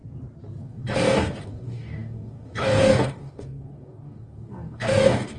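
Industrial sewing machine stitching ruffled fabric strips onto a rug in three short runs of about half a second each. Its motor hums steadily between the runs.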